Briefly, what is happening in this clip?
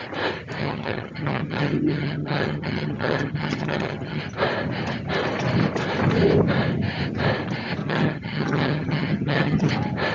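Mountain biker panting hard while racing downhill, over the constant rattle and knocking of the bike and rumble of the tyres on a bumpy dirt trail.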